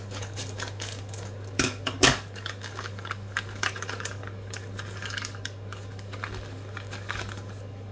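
Plastic parts bag crinkling and rustling in the hands as it is opened, a run of small crackles with two louder snaps a little over one and a half seconds in.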